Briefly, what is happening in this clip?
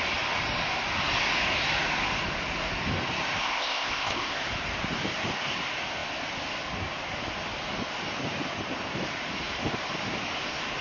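Boeing 757-224's Rolls-Royce RB211 turbofans at takeoff thrust, a loud jet roar as the airliner rolls down the runway and lifts off.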